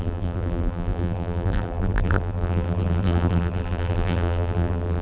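Busy city street: a steady low rumble of traffic, with a few short clicks about two seconds in.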